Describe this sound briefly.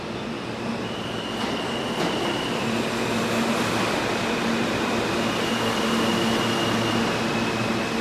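R160 subway train pulling into the station and slowing along the platform. The wheels' rumble on the rails grows steadily louder, with several steady whines from its electric traction motors under braking.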